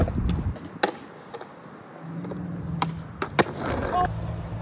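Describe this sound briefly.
Skateboard rolling on concrete: a steady low rumble from the wheels, with sharp clacks of the board's tail and wheels hitting the ground at several points.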